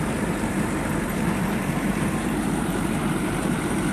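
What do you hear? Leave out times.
Tractor-mounted combine harvester running steadily while its unloading auger empties paddy into a trolley: continuous engine and rattling machinery noise.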